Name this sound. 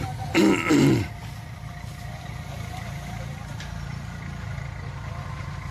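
tractor engine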